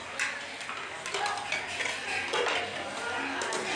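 Spoons and plates clinking in scattered, irregular clicks as several people eat, with low talk under it.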